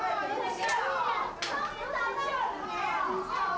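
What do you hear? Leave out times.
Women's high, excited voices talking over each other in a lively greeting.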